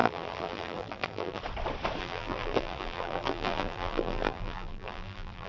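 A hooked cownose ray thrashing in shallow water at the shoreline, with irregular, uneven splashes of water.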